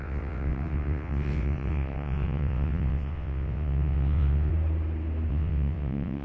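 A motor vehicle's engine running with a low, steady hum that grows louder to a peak about four and a half seconds in, dips briefly near the end, then picks up again.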